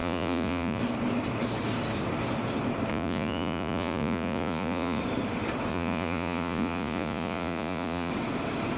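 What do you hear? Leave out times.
HST passenger train running at speed: a steady rolling rumble of the wheels on the rails, with a few short high wheel squeals.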